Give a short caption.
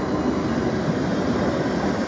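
Great Northern Class 387 electric multiple unit pulling slowly into the platform, its wheels and running gear passing in a steady rumble with a faint steady high whine.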